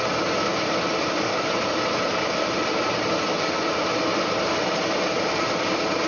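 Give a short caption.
Vertical milling machine running, its spiral end mill side-cutting a flat of a hexagon on a metal fitting: a steady mechanical running noise with a constant whine.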